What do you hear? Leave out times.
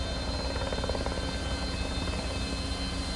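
Ponsse forwarder with a firefighting water tank running steadily, its diesel engine a constant low drone with several steady high-pitched whining tones from the machine's pump, over a hiss of spraying water.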